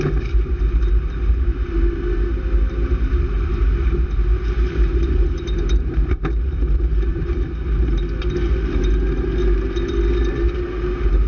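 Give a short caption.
BMW E36 328is's 2.8-litre straight-six running hard on track, heard from inside the cabin, its pitch rising and falling with throttle and gear changes over a constant low road rumble.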